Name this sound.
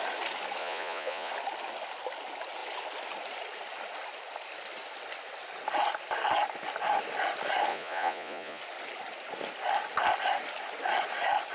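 river water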